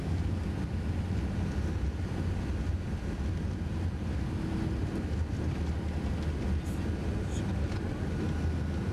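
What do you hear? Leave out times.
Steady low rumble inside the cabin of a Qantas Airbus A380 taxiing on the ground: engine and cabin air noise with no sudden events.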